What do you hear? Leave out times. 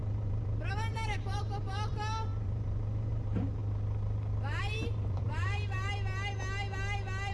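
An Iveco-based motorhome's engine running with a steady low drone as the vehicle crawls down a rough gravel track. Repeated high, wavering sounds come and go over it in short clusters.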